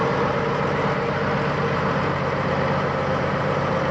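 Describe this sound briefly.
Peterbilt semi truck's diesel engine idling steadily.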